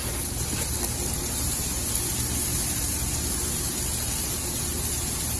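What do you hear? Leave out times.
Sliced bell peppers and onions sizzling steadily in oil on a hot Lodge cast iron griddle, with a few light scrapes of a metal spatula.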